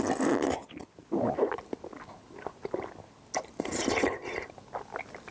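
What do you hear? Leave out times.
Close-miked mouth sounds of a person drinking and chewing konjac jelly drink: wet sips, chews and swallows scattered throughout.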